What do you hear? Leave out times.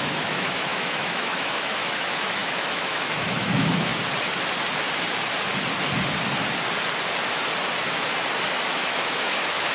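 Steady heavy rainfall on forest foliage.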